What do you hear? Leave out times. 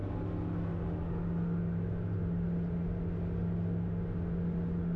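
Twin Suzuki DF200APX four-stroke outboards running hard and steady near wide-open throttle, just under 6,000 RPM.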